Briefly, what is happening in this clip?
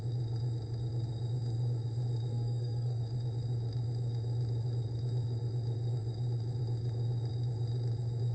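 Steady low motor hum with faint, steady high-pitched whines above it, unchanging throughout.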